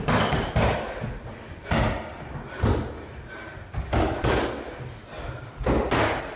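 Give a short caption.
Boxing gloves and focus mitts smacking together in pad work, a dozen or so sharp slaps at irregular intervals, often two or three in quick succession.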